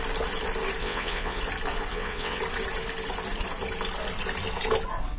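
Tap water pouring in a steady stream into an aluminium ring cake pan standing in a sink, filling it to soak.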